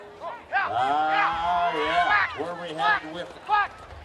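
Voices whooping and hollering in long drawn-out calls from about a second in, overlapping for a second or two, then two short shouts near the end.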